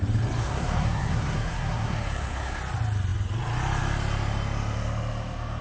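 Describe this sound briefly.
A motor vehicle's engine running.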